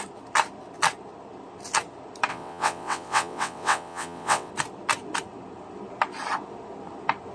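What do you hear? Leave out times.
Kitchen knife chopping a small red onion on a bamboo cutting board.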